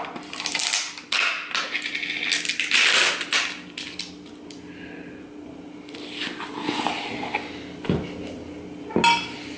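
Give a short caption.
A spatula scraping whipped cream cheese out of a plastic tub and spreading it in a baking dish: irregular soft scrapes and scuffs, with short pauses between strokes. A faint steady hum runs underneath.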